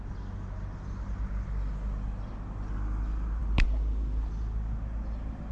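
Outdoor background of low rumble, like wind buffeting the microphone, with a faint hiss that swells a little just past the middle, and a single sharp click about three and a half seconds in.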